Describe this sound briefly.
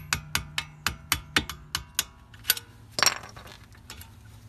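Hammer tapping a screwdriver to drive out the pad retaining pins of a Mercedes-Benz S550 front brake caliper.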